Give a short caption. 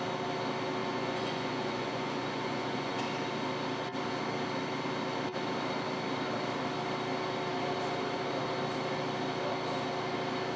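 Fortune V-Turn 36 CNC lathe running through turning cuts, its spindle spinning a chucked part while the turret tooling machines it. A steady machine hum with several fixed tones over a hiss, unchanging throughout.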